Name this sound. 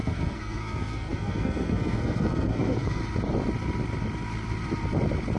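tractor engine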